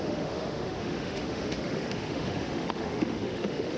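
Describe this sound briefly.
Waves breaking and washing up the sand in a steady rush, with wind on the microphone.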